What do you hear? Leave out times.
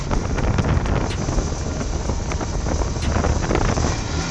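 Yamaha R15 V4's single-cylinder 155 cc engine running under way in town traffic, the throttle opening and easing, over road and wind noise.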